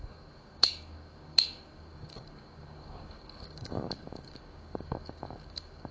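Two sharp clicks from a Benchmade folding pocket knife being opened and handled, about a second apart near the start, then a run of lighter clicks and crinkles as the blade goes to the plastic wrapping, over a steady low hum.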